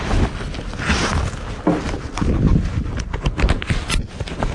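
Close handling sounds: clothing and gear rustling, with a string of small clicks and knocks. The sharpest click comes a little past three and a half seconds in.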